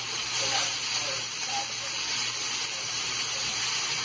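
Minced pork and sliced red onion sizzling steadily in hot oil in a stainless steel frying pan.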